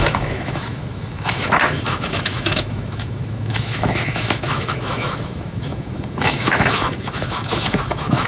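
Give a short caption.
Pages of a paperback book being turned and handled: soft, scattered paper rustles and brushes, a few at a time with short quiet gaps between them.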